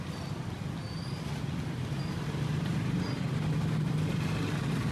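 Motor scooter engine running close by, a fluttering rumble that grows louder about halfway through as it passes, over street traffic.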